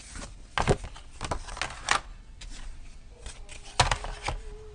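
Game pieces being handled and packed into a plastic tray insert: light rustling with a series of sharp plastic clicks and knocks as a cardboard dial is set in and a card sheet is laid over the tray.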